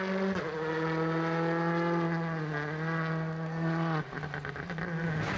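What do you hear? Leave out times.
Rally cars at full speed on a stage, engines revving up through the gears with the pitch climbing and dropping at each shift.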